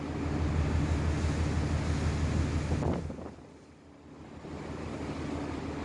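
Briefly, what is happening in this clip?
Wind buffeting the microphone in swelling gusts over the rush of the sea, with a low steady drone underneath.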